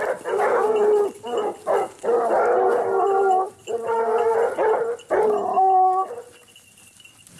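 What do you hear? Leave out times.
A pack of Grands Bassets Bleus hounds giving tongue together on the hunt, many baying and howling voices overlapping.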